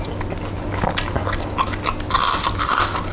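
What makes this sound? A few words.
eating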